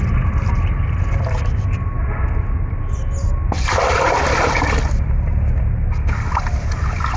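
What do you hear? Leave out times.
Water poured from aluminium cooking pots over raw rice and into another pot, splashing and trickling in several short pours as the rice is rinsed.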